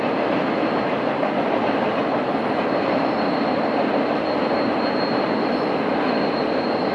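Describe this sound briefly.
Intermodal freight cars rolling across a steel truss trestle, a steady rumble and clatter.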